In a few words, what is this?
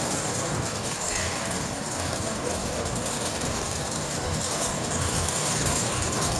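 truck engine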